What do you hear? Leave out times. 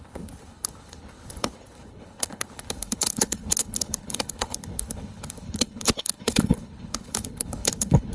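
Kindling fire in a steel fire ring crackling, with many sharp pops and snaps.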